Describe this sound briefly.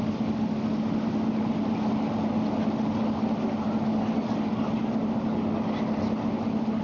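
Lake cruise boat's engine running at a steady pace: one low hum that holds its pitch throughout, over a constant rushing noise of water and air.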